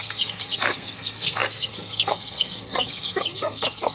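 Chicks peeping without a break, many short high-pitched peeps a second, each sliding down in pitch. Lower calls come in under them every half second or so: the mother hen clucking.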